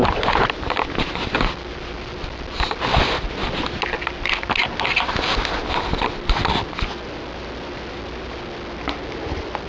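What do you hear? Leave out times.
Handling noise: rustling and scattered sharp clicks and knocks as the camera is moved about, over a steady hiss.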